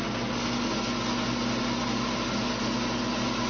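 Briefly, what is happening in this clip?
Vintage Broan ceiling exhaust fan running: a steady motor hum with a rush of air.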